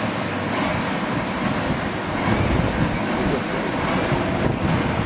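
Wind buffeting the microphone: a steady rushing noise.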